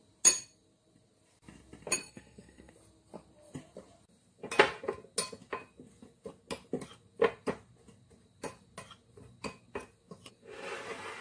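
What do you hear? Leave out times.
Metal spoon clinking and scraping against a ceramic bowl while stirring dry flour and sugar.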